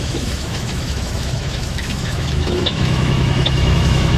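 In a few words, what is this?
boat engine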